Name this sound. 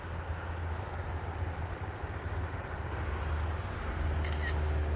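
engine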